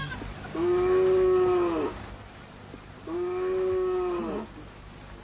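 A farm animal calling: a short higher cry, then two long, drawn-out calls, each over a second, about two and a half seconds apart.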